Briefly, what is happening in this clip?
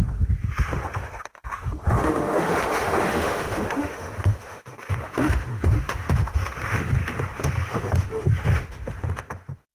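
Wind buffeting the microphone and water sloshing against the hull of a small fishing boat at sea. The noise comes and goes in irregular gusts and cuts out abruptly several times.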